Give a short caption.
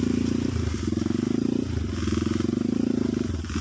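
Dirt bike engine running under way along a rough trail, its pitch dipping and rising again and again with the throttle.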